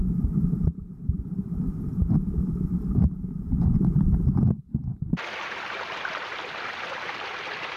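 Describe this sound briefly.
Shallow creek water running and trickling over rocks and leaves.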